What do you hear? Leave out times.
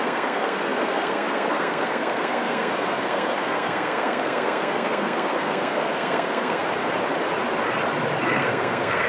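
Shallow river flowing steadily around stepping stones, a constant rushing of water.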